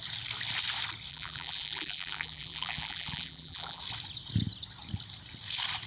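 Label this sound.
water splashing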